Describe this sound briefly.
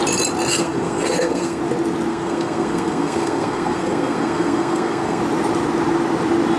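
Steady background hiss with a low hum, under quiet eating sounds as rice is mixed by hand on a plate.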